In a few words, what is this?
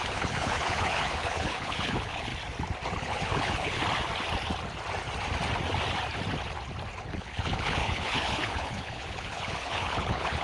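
sea waves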